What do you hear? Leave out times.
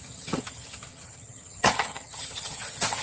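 Dry bamboo poles and leaf thatch cracking and knocking as an old shed roof is pulled apart.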